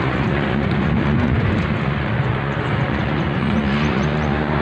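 Steady outdoor noise of road traffic with a constant low rumble.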